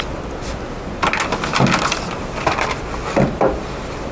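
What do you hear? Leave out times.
Handling noise: a single click.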